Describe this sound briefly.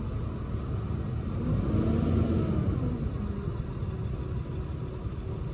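Maintenance truck's engine running steadily at idle.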